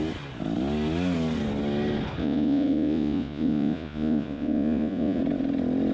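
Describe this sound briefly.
Off-road trail motorcycle engine being ridden hard, revving up and down over and over, with brief throttle cuts now and then.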